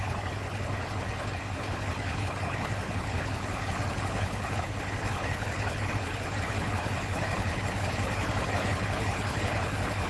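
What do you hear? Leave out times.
Stearman biplane's radial engine idling on the ground, a steady low pulsing run with propeller noise, growing slowly louder over the stretch.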